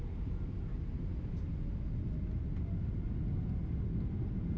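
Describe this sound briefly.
Cabin rumble of a Boeing 777-300ER taxiing, with its GE90 engines running.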